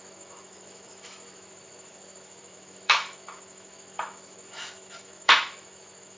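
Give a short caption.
Kitchen knife chopping green bell pepper on a wooden cutting board.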